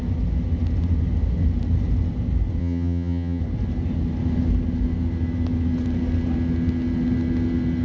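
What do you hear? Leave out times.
Boeing 737-800 cabin noise during the takeoff roll and climb-out, its CFM56-7B engines at takeoff thrust.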